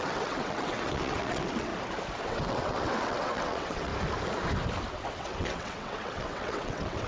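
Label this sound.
waves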